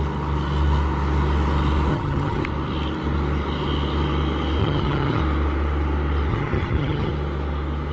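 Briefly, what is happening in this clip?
Express train coaches passing close at speed, their wheels clattering rapidly over the rail joints.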